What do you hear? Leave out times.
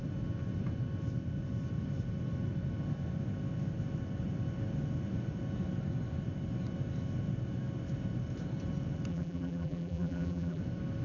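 Cabin noise of a Boeing 737 Next Generation climbing after takeoff: a steady deep rush of air and engine sound from its CFM56-7B turbofans, with several thin steady whining tones above it.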